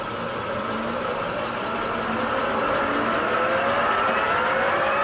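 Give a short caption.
Engine lathe switched on and spinning up.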